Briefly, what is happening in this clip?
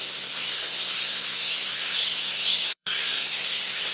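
Steady high-pitched chorus of forest insects.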